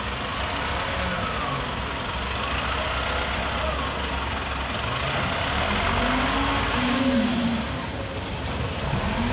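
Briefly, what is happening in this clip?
Caterpillar 950B wheel loader's diesel engine working under load, its pitch rising and falling over and over as it revs up and down.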